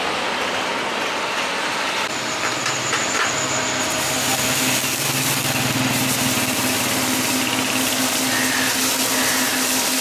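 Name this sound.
frying food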